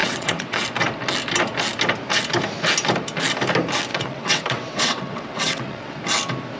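Hand ratchet clicking in a quick run of a few clicks a second as a nut is turned onto a bolt through a pickup's bed rail with fender washers. The nut is being snugged only loosely so the part can still be adjusted.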